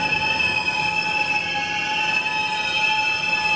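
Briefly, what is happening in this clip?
Miami Metrorail Budd rapid transit car running, with a whine that rises in pitch as it picks up speed.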